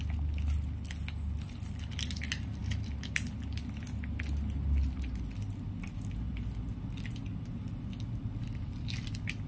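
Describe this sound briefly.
Block of mozzarella cheese rubbed up and down a flat handheld metal grater over a plastic bowl: irregular raspy scrapes, one stroke after another.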